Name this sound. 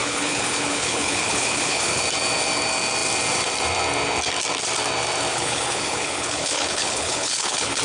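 vacuum cleaner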